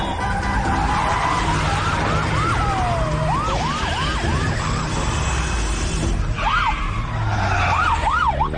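Car tyres screeching in a run of short repeated squeals as a car skids and swerves, over loud engine and road noise, with car horns honking.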